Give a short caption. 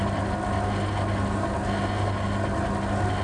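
A few faint light clicks of small metal parts being handled.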